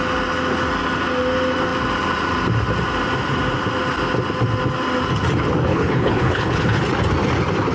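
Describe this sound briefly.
Diesel engine of a tracked forestry forwarder loaded with logs, running steadily with a constant hum and whine.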